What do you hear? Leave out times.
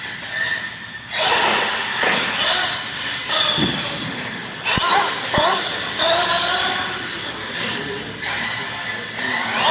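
Radio-controlled monster truck running on a concrete floor: its motor whines up and down in pitch as it speeds up and slows, with repeated knocks from bumps and landings. Voices can be heard in the background.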